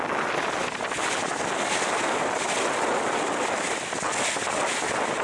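Steady rush of wind and sea water from a boat under way on open water, with wind buffeting the microphone.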